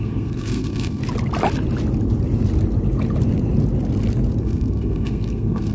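Shallow seawater sloshing and trickling as a hand gropes through the seabed feeling for clams, with one brief sharp click about a second in.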